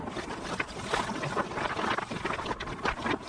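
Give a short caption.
Wind buffeting a phone microphone on a moving two-wheeler, mixed with the running engine and road noise.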